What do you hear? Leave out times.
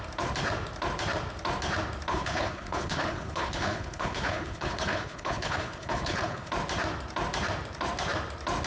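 Vintage Crossley stationary gas engine running steadily, with a regular clatter of its valve gear and firing.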